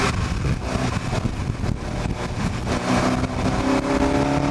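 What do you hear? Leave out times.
Onboard sound of a car-engined single-seater race car's engine under hard acceleration.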